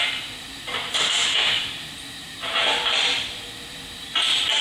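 Hand tool working on a steel snow plow blade: short rasping strokes, mostly in pairs, about every second and a half.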